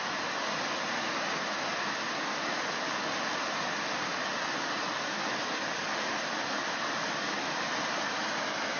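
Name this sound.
hail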